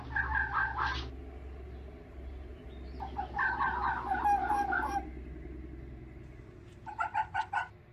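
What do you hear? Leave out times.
Fox calling in three bursts of rapid, stuttering repeated notes.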